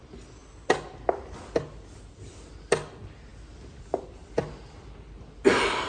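Quick blitz moves: sharp knocks of wooden chess pieces set down on a wooden board and taps on the chess clock, about six in the first five seconds. Near the end comes a louder, longer clatter lasting under a second.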